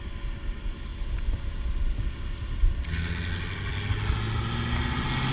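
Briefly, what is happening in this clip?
Top-handle chainsaw cutting Siberian elm up in the tree.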